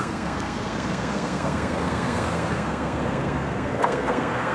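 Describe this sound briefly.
Steady city street traffic, with truck, bus and car engines running and passing.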